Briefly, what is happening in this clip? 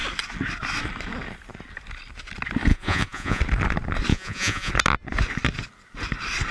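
Handling noise from a small camera being gripped and moved about: rubbing and scraping right on its microphone, with many sharp knocks.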